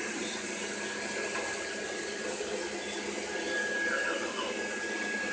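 A steady, quiet hum of a small motor or fan.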